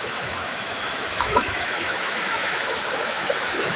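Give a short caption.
Shallow rocky stream rushing and splashing over boulders, a steady rush of water.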